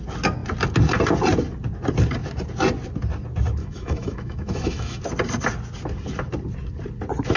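Plastic low-beam headlight bulb cover on a Jeep Grand Cherokee being twisted counterclockwise off the back of the headlight housing by hand: plastic rubbing and scraping with scattered clicks, and a louder burst of clicks near the end.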